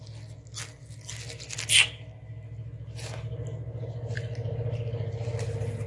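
Roti being torn by hand: scattered rustling and tearing, with one sharp tear about one and a half seconds in, over a steady low hum.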